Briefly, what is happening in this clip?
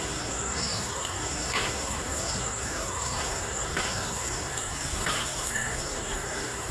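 Crickets droning steadily at a high pitch.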